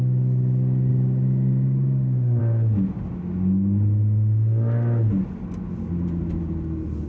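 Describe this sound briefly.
A 7th-gen Honda Accord's 3.0 L V6 through an OBX cat-back exhaust with resonator and muffler deleted, heard from inside the cabin while driving.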